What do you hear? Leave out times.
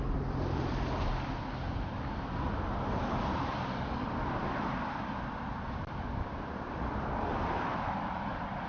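Road traffic: motor vehicles passing one after another, each swelling and fading, over a steady low engine hum.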